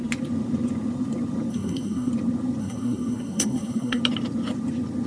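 Soldering gun humming steadily while switched on, with a few light clicks from handling the wire and tools.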